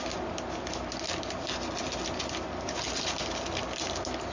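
Hands working open a small velvet pouch: cloth rustling and the metal engine spacers and mounting screws inside clinking in quick, irregular clicks.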